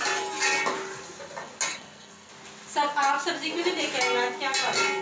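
A metal spoon clinking and scraping in a steel cooking pot on a gas stove, with one sharp clink about two seconds in. Voices are heard in the background in the second half.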